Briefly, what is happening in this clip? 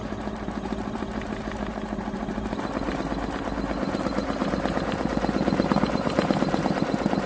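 DOIT DT1201 single-head 12-needle computerized cap embroidery machine stitching a design onto a cap.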